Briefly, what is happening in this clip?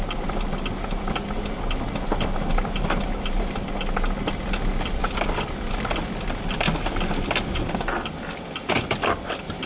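A vehicle's engine running, heard from inside the cab, with a faint jangling rattle of keys or loose gear.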